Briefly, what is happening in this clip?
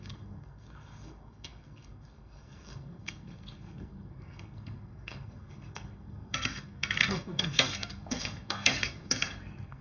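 Close-up eating sounds: a person biting and chewing food, heard as many sharp mouth clicks and smacks.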